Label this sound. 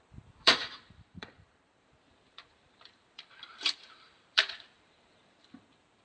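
crossbow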